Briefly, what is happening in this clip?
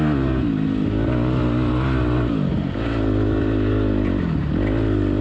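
Dirt bike engine being ridden hard.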